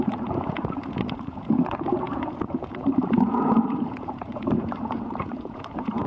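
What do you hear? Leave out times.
A diver's breathing heard underwater.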